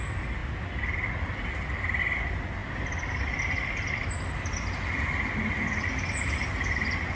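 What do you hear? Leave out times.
Spring woodland evening chorus.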